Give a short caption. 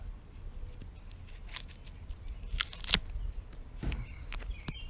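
Scattered light scrapes and clicks of a hand working at the cracked old sealant along the RV roof edge.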